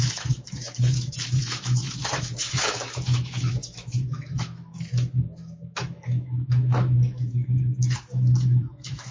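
Trading card packs and cards being handled: foil wrappers crinkling and cards clicking and rustling in quick irregular bursts, over a steady low hum.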